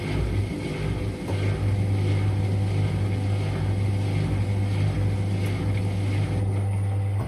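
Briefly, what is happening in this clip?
Indesit IWDD7143 washer dryer in its cotton-dry tumble cycle.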